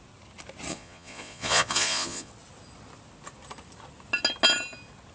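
Car parts being handled in a cardboard box: a sharp knock, then a rustle of packaging, and near the end a quick cluster of ringing metallic clinks.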